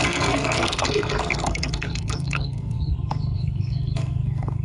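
Thick green plum pulp and juice splashing and pouring into a metal pot; the pouring stops about halfway through. Birds chirp afterwards.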